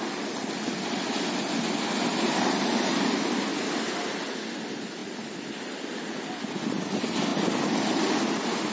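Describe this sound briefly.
Small sea waves breaking and washing up a sandy beach.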